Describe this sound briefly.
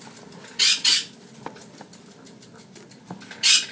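Young rat pups squeaking in short, high-pitched bursts as they are handled.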